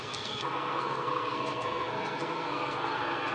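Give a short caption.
Bachmann Class 70 model locomotive's LokSound DCC sound decoder playing its diesel engine sound through an onboard speaker, with the model's wheels running on the track.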